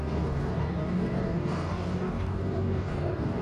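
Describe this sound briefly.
VDL Commander single-deck bus under way, heard from inside the passenger saloon.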